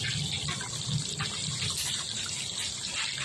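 Pork humba simmering in its sauce in a pot: soft bubbling with small scattered pops.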